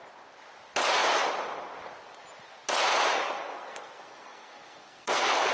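Three .45 ACP shots from a Colt Lightweight Commander 1911 pistol fired in slow, deliberate succession, about two seconds apart. Each sharp report is followed by an echoing decay lasting about a second.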